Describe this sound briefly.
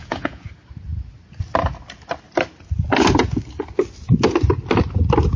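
Plastic bottles being crushed underfoot: a series of sharp, separate cracks and crackles.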